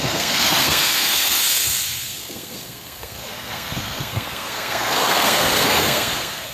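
Small waves breaking and washing up a sandy shore, two surges about five seconds apart, with wind buffeting the microphone.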